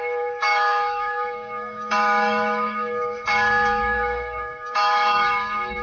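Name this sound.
bell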